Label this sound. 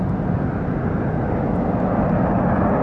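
jet airliner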